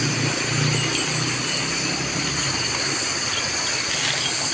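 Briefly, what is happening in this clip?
Tropical insects droning steadily, high and buzzing, with pulsing trills, while birds chirp briefly here and there.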